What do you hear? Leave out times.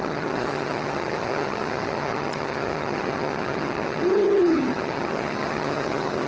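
Swollen mountain river in flood, rushing over rapids: a steady roar of churning water.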